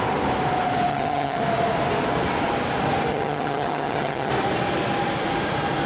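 Hanshin electric train approaching a terminal platform through the tunnel: a steady whine that slowly falls in pitch as the train slows, over a continuous rumble.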